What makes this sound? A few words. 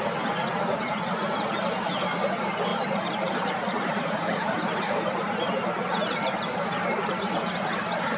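bird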